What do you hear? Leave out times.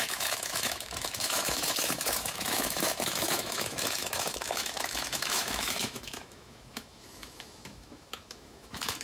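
Clear plastic wrapper being torn and crinkled off a stack of baseball cards.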